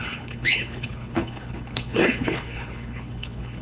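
Soft eating sounds: a few short smacks and clicks from fried chicken being pulled apart by hand and mouthed, over a low steady hum.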